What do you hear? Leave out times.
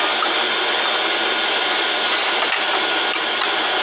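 Cordless drill boring pocket holes through a Kreg pocket-hole jig into pine.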